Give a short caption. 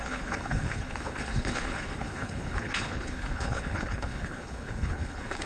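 Wind buffeting the microphone as an e-mountain bike rides along a dirt trail, with a steady rumble of tyres and uneven thumps from bumps, plus a few sharp clicks from the bike.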